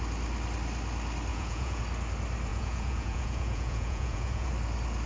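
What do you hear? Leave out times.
Diesel engine of a Shantui crawler bulldozer running steadily, heard from inside the cab, with a strong, even low hum.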